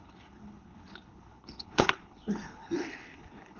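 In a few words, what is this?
kick on bottle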